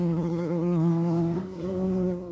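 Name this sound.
bee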